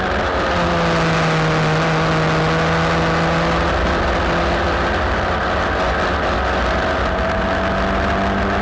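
1971 Merlyn MK20 Formula Ford's 1600 cc Ford Kent four-cylinder engine running hard at racing speed. Its pitch holds high, sags slightly, then climbs slowly near the end, over a heavy low rumble.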